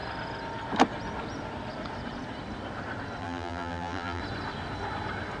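Diesel-hauled passenger train running away into the distance: a faint, steady rumble with no horn. A single sharp click sounds about half a second in.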